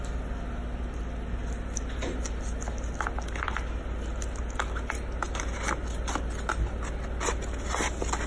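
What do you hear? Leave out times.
Metal spatula cutting through lasagna and scraping and tapping against a disposable aluminium foil pan.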